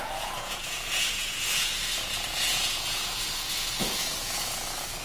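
Scissors cutting along a sheet of marble-pattern vinyl contact paper, giving a steady papery hiss that swells and eases as the blades slide through.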